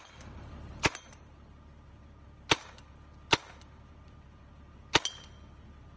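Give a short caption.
Paintball marker firing.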